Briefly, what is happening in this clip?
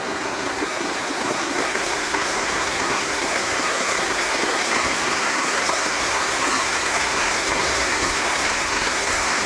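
Steady rushing of stream water.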